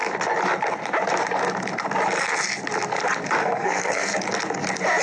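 Plastic mailer bag crinkling and crackling as it is pulled and torn at by hand to get it open.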